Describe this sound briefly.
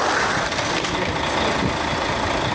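Skateboard wheels and trucks running over rough concrete in a continuous rumble.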